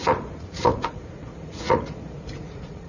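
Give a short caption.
Kitchen knife chopping a peeled vegetable into chunks on a wooden cutting board.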